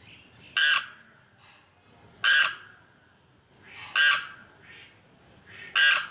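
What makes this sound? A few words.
crane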